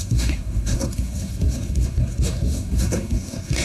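A pen writing on paper: faint, irregular short scratching strokes.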